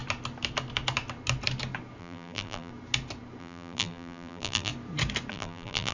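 Typing on a computer keyboard: a fast run of keystrokes for about two seconds, then slower, scattered key presses, over a faint steady low hum.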